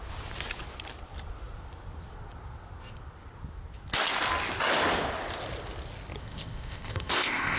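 Two close shotgun shots about three seconds apart, each followed by an echo rolling back across the water.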